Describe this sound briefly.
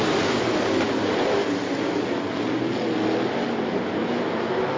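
A pack of dirt-track street stock race cars racing together, several engine notes overlapping and wavering in pitch.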